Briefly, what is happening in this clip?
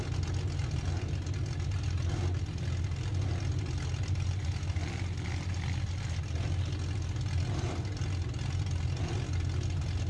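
Demolition derby car's V8 engine idling steadily with a loud, even low rumble through open exhaust stacks coming up through the hood, heard from inside the stripped cab.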